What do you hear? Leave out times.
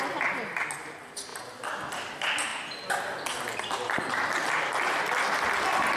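Table tennis ball clicking sharply off bats and table.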